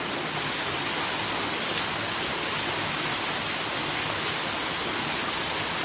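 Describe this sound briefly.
Small waterfall and rocky stream cascading over stones: a steady, unbroken rush of water.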